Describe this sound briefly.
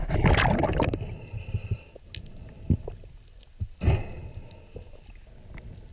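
Underwater recording of water moving around a diver's camera.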